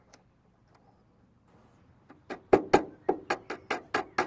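Plastic cable tie being pulled tight around a rubber suspension dust boot: a couple of lone clicks, then from about two seconds in a quick run of sharp ratchet clicks, about five a second.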